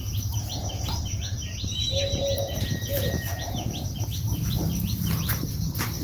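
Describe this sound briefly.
Insects chirring steadily in a fast, even pulse, with a few short whistled bird calls.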